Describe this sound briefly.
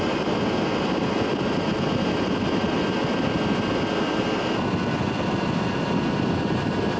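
Ultralight aircraft engine running steadily in flight, heard on board under a constant rush of wind noise.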